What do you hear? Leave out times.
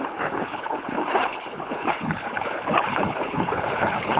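River water rushing, with wind buffeting the microphone.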